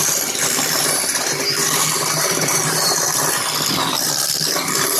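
Electric hand mixer running steadily, its beaters churning the creamed butter, sugar and honey for a pound cake batter, with a steady low motor hum under the churning.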